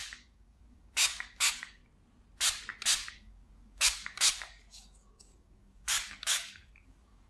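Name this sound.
spray bottle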